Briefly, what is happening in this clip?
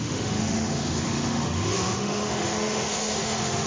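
Big mud-truck engines running hard in deep muddy water.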